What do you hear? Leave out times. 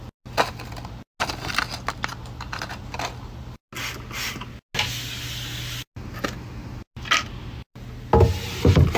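Handling sounds of nail supplies being packed into plastic storage baskets: scattered knocks and thuds with rustling.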